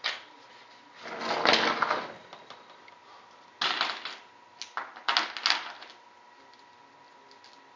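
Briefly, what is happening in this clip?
Small metal washers and bolts clinking and rattling as they are handled and set onto bolts, in irregular bursts of sharp clinks.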